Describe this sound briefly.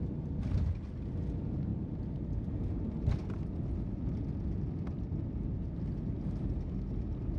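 Jet airliner landing, heard from inside the cabin: a steady loud rumble of engines, airflow and wheels.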